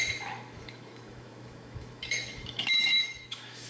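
A straw knocking against a drinking glass: three bright ringing clinks, the last, about three seconds in, the loudest.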